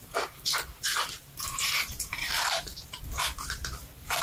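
A person chewing food close to the microphone: wet, irregular chewing and mouth sounds, about two a second, the loudest near the end.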